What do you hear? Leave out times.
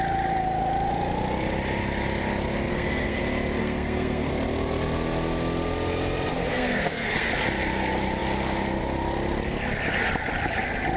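Go-kart engine heard from on board.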